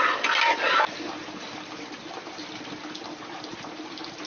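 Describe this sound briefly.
Metal pots and utensils knocking and clinking in scattered sharp strikes.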